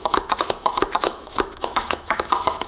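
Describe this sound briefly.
Cardstock crinkling and clicking as a paper liner is poked and pressed down inside a deep cardstock box: a rapid, irregular run of small taps and scrapes.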